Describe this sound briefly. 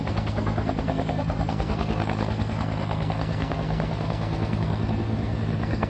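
An engine running steadily at an even speed, with a fast pulsing beat and a rushing noise over it, heard from the moving vehicle that carries the camera.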